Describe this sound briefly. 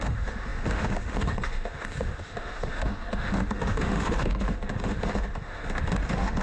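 Mountain bike descending a rocky dirt trail: tyres clattering over rock and loose dirt, with the bike rattling, and a steady rumble of wind on the camera's microphone.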